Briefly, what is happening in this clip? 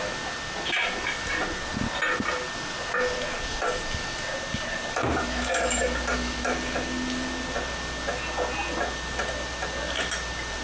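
Irregular metal clicks and knocks from channel lock pliers working a bathroom sink's pop-up drain flange loose and the pop-up assembly being pulled out through the drain hole.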